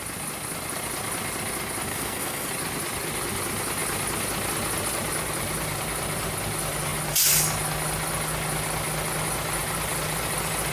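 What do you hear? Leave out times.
Dump truck's diesel engine running steadily.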